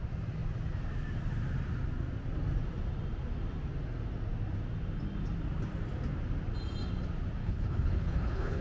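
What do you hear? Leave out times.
City street traffic.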